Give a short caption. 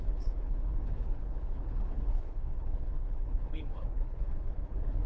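Steady road and engine rumble heard inside a moving motorhome's cab at cruising speed, a heavy low drone with tyre and wind noise over it.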